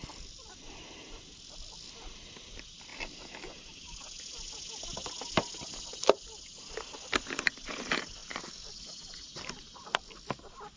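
A flock of chickens scratching and pecking in dry wood-chip compost: irregular sharp clicks and rustles, with occasional soft clucks.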